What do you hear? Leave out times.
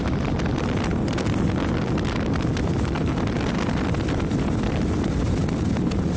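Wind rushing over the microphone of a motorcycle riding at road speed, with steady engine and road noise underneath.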